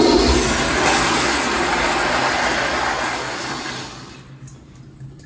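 American Standard Afwall wall-hung toilet flushing on its exposed flushometer valve: a loud rush of water starts abruptly, runs for about four seconds, then tapers off.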